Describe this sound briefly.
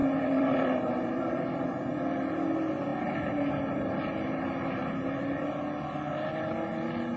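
Racing car engine running hard, its pitch holding fairly steady with small rises and falls.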